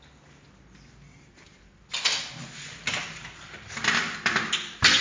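A door being opened and shut: after a quiet start, a run of loud, irregular scraping and rattling noises begins about two seconds in.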